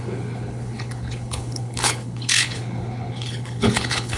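Handling noise from 18650 lithium-ion cells being pressed into a Makita battery's cell pack by hand: a few scattered clicks and rustles, the loudest about two and a half seconds in, over a faint steady hum.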